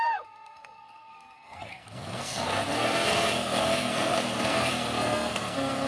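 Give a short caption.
Rat rod engine revved hard for a flamethrower display, its exhaust rushing noisily as it shoots flames.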